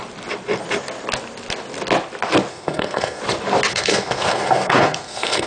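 A cardboard shipping box being cut open with scissors and a knife: a run of short snips, scrapes and rustles of card, with one louder crack about four and a half seconds in.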